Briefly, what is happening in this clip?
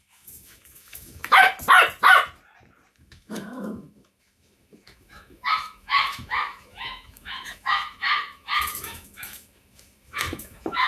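Eight-week-old mini goldendoodle puppy barking in quick strings of several small barks, with pauses between the strings.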